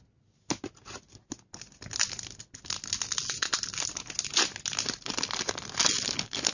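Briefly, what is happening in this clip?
Foil wrapper of a Force of Will trading-card booster pack being torn open and pulled apart by hand.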